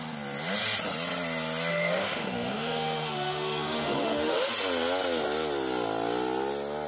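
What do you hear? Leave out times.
Two-stroke enduro motorcycle engines revving up and dropping back over and over under load on a steep dirt climb.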